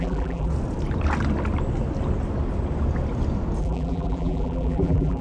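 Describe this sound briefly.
Canoe paddle strokes in calm floodwater at irregular intervals, with splashes, drips and a few sharp knocks, over a steady low rumble.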